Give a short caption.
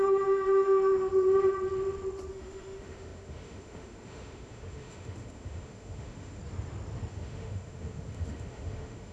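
Wooden passenger coaches rolling past close by, wheels clattering over the rail joints.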